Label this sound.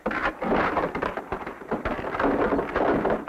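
wall knocking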